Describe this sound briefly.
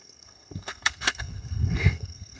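An insect's steady high-pitched trill in the grass, with several sharp clicks and a low rumble of handling or wind in between.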